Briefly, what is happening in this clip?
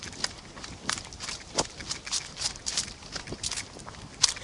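Footsteps through dry fallen leaves on a woodland trail: a long, irregular run of light crunching and rustling steps, with a few longer brushing rustles.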